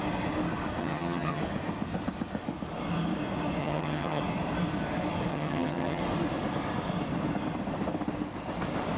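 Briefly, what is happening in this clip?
Double-stack container freight train rolling past, the steady wheel-on-rail noise of its well cars, with a few brief dips in loudness along the way.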